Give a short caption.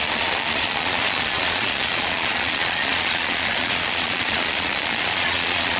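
Freight train tank wagons rolling past with steady wheel clatter over the rail joints.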